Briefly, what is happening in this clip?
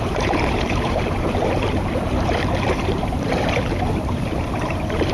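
Water lapping and splashing in short irregular bursts over a low steady boat-engine rumble, with some wind on the microphone.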